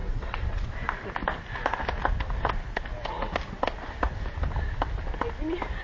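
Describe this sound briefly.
Runners' footsteps on a rocky dirt trail.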